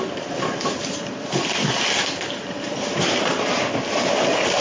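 Rustling and light clicks of survival-kit items and their packaging being handled and unpacked.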